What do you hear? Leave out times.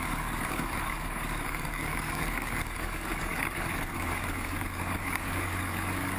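Briggs & Stratton kart engine running under racing load, recorded onboard, with wind rushing over the microphone. The engine note climbs and holds strong down the straight.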